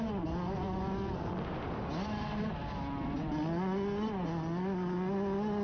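Kawasaki KX dirt bike's engine heard from on board, running hard along a motocross track. Its pitch drops briefly twice, about one and a half and two and a half seconds in, as the throttle is rolled off and on, then climbs and holds as the bike rides up a jump face.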